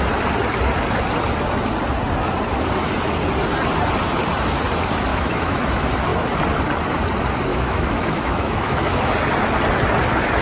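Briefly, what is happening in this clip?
Whirlpool fountain.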